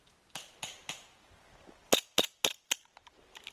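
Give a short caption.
Gas blowback airsoft pistol, a KJ Works Beretta M9 replica, firing.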